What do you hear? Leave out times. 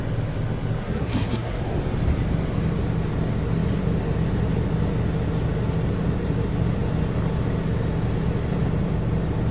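Monorail in-bay automatic car wash heard from inside the car: a steady low machine hum.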